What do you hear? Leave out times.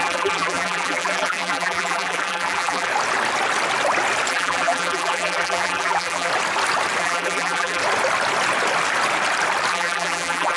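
Water pouring steadily from a sheet-waterfall spillway into a koi pond, a continuous splashing rush.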